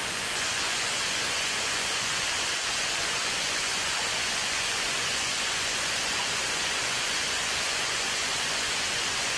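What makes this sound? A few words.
firework fountain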